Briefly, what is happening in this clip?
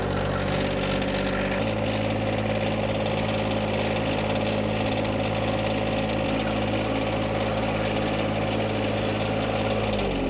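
John Deere 1025R sub-compact tractor's three-cylinder diesel engine running as the tractor is driven.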